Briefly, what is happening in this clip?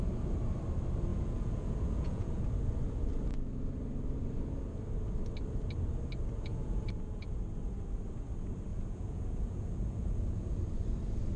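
Ford Mondeo ST220's 3.0 V6 running quietly under light load, heard from inside the cabin over a steady low rumble of road and tyre noise, its pitch drifting slowly down and up with speed.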